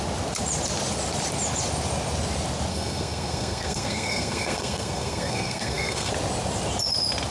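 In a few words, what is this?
bird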